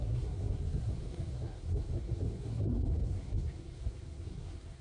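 Wind buffeting the microphone: a loud, gusty low rumble that swells strongest about three seconds in, then eases off.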